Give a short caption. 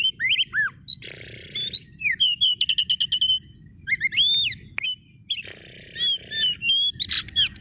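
Oriental magpie-robin (white-breasted kacer) singing: rapid, dense runs of short, varied whistles, chirps and harsher squawky notes, delivered in quick phrases with brief gaps.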